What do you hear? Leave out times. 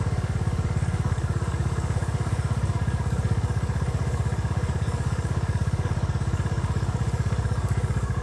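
Motorcycle engine running steadily at low road speed.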